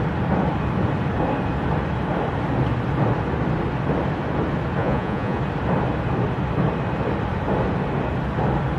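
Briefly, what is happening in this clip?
JR Central 313-series electric train running at speed, heard from inside the car: a loud, steady rumble of wheels on rail as it crosses a steel truss river bridge, with the cabin air conditioning blowing.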